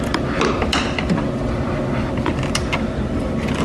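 Ratchet wrench on an extension and swivel socket clicking and knocking against metal as it works on a 13 mm bolt holding a clutch master cylinder to the firewall. A few sharp clicks come in the first second, then fainter scattered ticks.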